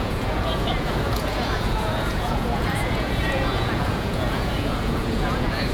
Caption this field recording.
Walking through the dusk market, Air conditioning noise, Binaural recordings, Sony PCM D100+ Soundman OKM II